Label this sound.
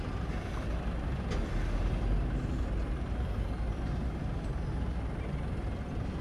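jet engine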